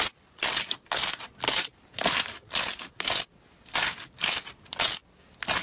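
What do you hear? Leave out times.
Hands pressing and poking glossy slime, giving runs of sharp popping and crackling as trapped air bursts under the fingers.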